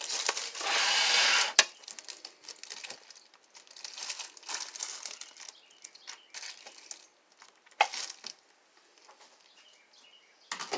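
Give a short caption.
Plastic slow-cooker liner crinkling.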